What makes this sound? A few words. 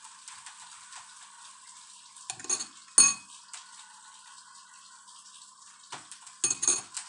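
kitchen utensils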